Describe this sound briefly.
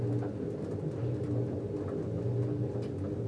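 LG F10A8HDS5 direct-drive front-loading washing machine tumbling a wet load of denim: a steady motor hum with the load moving in the drum and occasional sharp clicks.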